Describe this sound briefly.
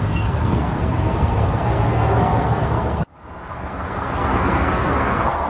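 Road traffic noise from cars on a busy road, a steady rumble.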